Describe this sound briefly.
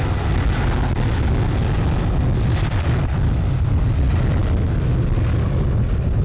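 Heavy wind buffeting on the microphone throughout.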